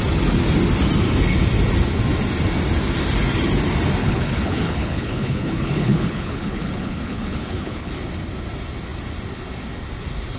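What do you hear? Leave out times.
Italian FS E656 electric locomotive and its train of vintage centoporte carriages rolling slowly past along the platform: a steady rumble of wheels on rail. It builds as the locomotive comes by, holds while the carriages pass, and fades as the train draws away.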